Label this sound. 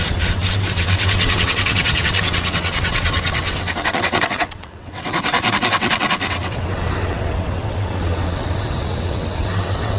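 wood cutting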